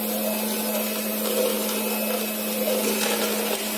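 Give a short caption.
Electric hand mixer running steadily on its stand bowl, beaters whipping a coffee mixture for dalgona: a continuous motor hum with a few scattered clicks.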